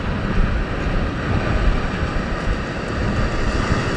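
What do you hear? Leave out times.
Sea surf breaking and washing over shoreline rocks, with wind buffeting the microphone.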